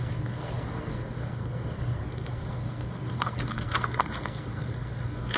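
Plastic handling clicks from an iPhone 6 case being drawn out of its clear plastic packaging tray: a few soft clicks a little past halfway, then one sharp click near the end.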